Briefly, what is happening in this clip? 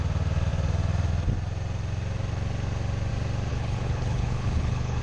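Sport motorcycle engine running on a gravel road, with the crunch of tyres on loose gravel and wind on the helmet-mounted microphone. The engine note steps up and down a few times as the throttle changes.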